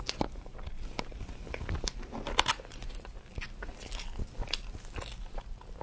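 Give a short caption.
Chewing a soft mango crepe towel roll filled with whipped cream: a string of small, irregular mouth clicks and smacks.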